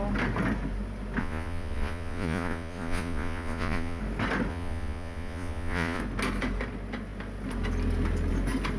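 Hydraulic excavator's diesel engine running steadily while the machine works, with irregular sharp knocks and a short rising whine near the start.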